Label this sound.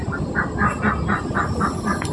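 duck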